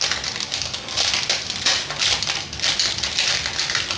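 Toy packaging being handled and unpacked from a cardboard gift box: irregular crinkling, crackling and small clicks, a few of them sharper taps.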